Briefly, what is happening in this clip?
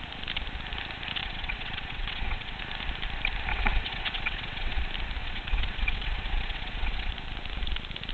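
A mountain bike ridden along dirt singletrack, heard from a helmet-mounted camera: a low, uneven wind rumble with scattered small rattles and ticks from the bike and trail.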